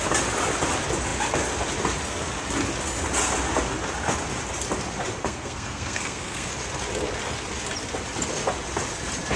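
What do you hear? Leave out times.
Loaded freight hopper cars rolling slowly past, their wheels clicking and clanking over the rail joints in an uneven rhythm.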